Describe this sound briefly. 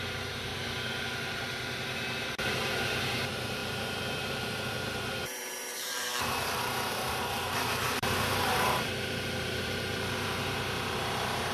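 An abrasive polishing wheel spinning on a lathe, with a steel rocker arm from a Honda TRX 350 cylinder head pressed against it: a steady machine hum under the hiss of metal rubbing on the wheel. The rubbing grows and eases a few times as the arm is worked against the wheel.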